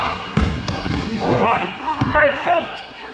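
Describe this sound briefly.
A basketball is dribbled on a hardwood gym floor, with repeated short bounces among shouting voices in a large hall.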